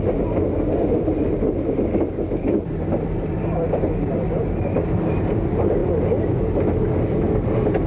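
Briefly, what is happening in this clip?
A passenger train running, heard from on board: a steady rumble of the cars rolling on the rails.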